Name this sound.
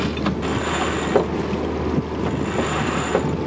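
sailboat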